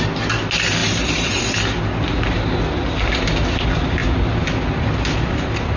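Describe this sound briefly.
Aerosol spray paint cans hissing in quick repeated short bursts.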